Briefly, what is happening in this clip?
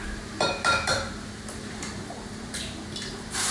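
Eggs being cracked on the rim of a ceramic mixing bowl: a few separate sharp taps of shell on the bowl, with the shells breaking open.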